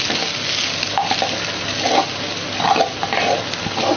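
Egg and vegetables sizzling steadily in a wok as cooked rice is tipped in from a pot, with scattered scrapes and knocks of a utensil against the pot and pan.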